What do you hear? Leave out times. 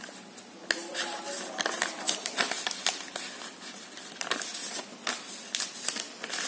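A sheet of origami paper being folded and creased by hand, with irregular crinkles and rustles of the paper.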